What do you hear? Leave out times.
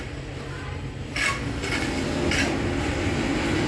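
A bricklayer's steel trowel clinking against bricks and mortar.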